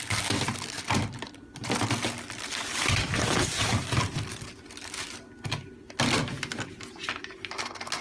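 Clear plastic bag crinkling and crackling as a red plastic STUFZ burger press is handled and taken out of it, with irregular sharp clicks and knocks of the hard plastic parts.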